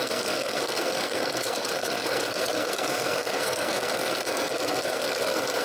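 Bench drill press running steadily, with a flat file scraping on a metal soldering-iron tip that spins in its chuck, turning it to a point as on a lathe.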